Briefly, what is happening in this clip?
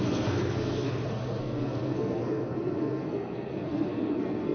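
Indian Railways diesel locomotive passing close by.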